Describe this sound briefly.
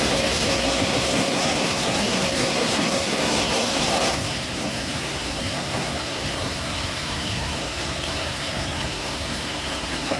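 Splashing water of a small waterfall trickling down a clay bank.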